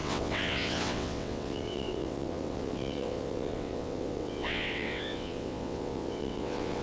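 A squirrel barking and whining: a few short, scattered calls, the loudest about half a second in and another about four and a half seconds in.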